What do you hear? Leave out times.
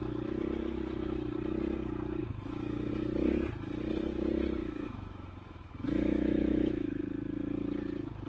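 KTM 500 EXC single-cylinder four-stroke enduro engine under way on a trail, its note rising and falling with the throttle, with a few sharp surges and several knocks from the bike.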